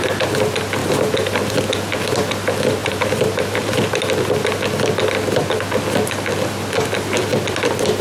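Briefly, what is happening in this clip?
Rapid, irregular light clicking of a four-wheel combination bike lock's number wheels being turned by finger, each wheel ticking past its number detents as they are felt for the true gates.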